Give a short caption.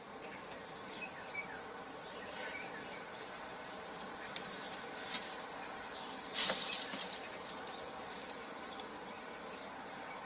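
Sussex hen shifting her feet in a straw nest.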